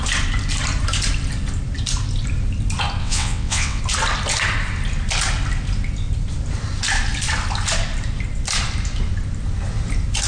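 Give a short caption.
Water played as a percussion instrument: scattered, irregular drips and splashes.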